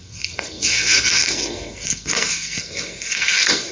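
Glossy paper leaflet being unfolded and handled, rustling and crinkling in a series of short bursts, the sharpest about three and a half seconds in.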